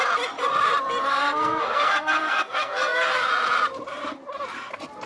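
Laying hens clucking and squawking close by, several calls overlapping. The calls die down about three and a half seconds in, leaving a few light knocks.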